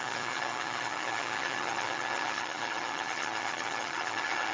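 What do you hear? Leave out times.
Gaggia Brera super-automatic espresso machine's built-in grinder grinding coffee beans for an espresso shot at the three-bean strength setting.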